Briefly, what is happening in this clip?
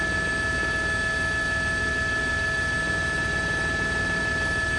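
A steady whine of several constant high tones over an even hiss, unchanging in pitch and level.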